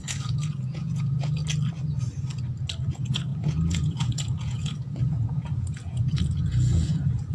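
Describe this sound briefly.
Close-miked chewing of a mouthful of rice and curry, with many small wet clicks and smacks over a steady low hum.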